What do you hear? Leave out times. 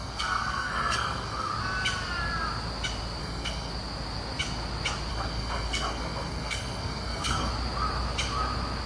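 Japanese green woodpecker calling in several bouts of quick, repeated, falling notes, over a steady high-pitched insect drone.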